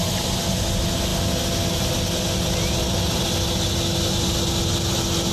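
Drainage pumping station pumps running: a steady low mechanical drone with a constant hum, unchanging throughout.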